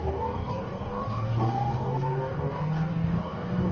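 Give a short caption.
The Mitsubishi GTO-VVVF inverter and traction motors of a TWR 70-000 series train accelerating away.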